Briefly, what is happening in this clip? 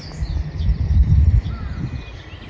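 Outdoor countryside ambience.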